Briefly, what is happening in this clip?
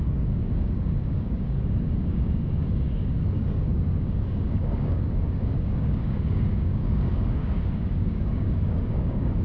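Sanyo Shinkansen bullet train running at speed: a steady low rumble at an even level.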